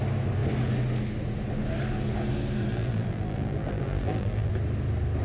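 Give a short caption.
A crab boat's engine and deck hydraulics running with a steady low drone, with scattered knocks of gear on deck.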